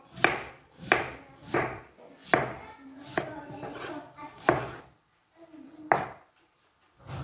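Knife cutting vegetables on a cutting board: about eight single, sharp cuts, spaced further apart toward the end. A steady low background noise starts near the end.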